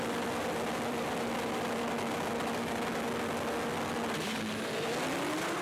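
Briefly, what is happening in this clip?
Turbocharged front-wheel-drive drag car engine running loud.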